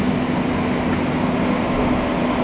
the siege bell war memorial, valetta, malta.